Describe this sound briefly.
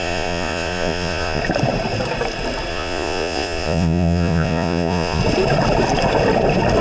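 Underwater sound of scuba breathing.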